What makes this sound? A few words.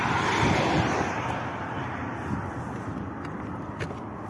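road traffic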